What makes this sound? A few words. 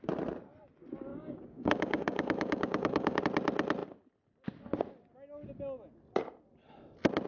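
machine gun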